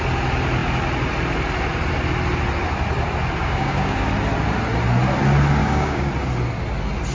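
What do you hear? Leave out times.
Diesel midibus pulling away and driving past close by.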